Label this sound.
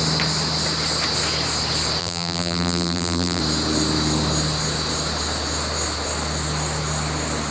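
insects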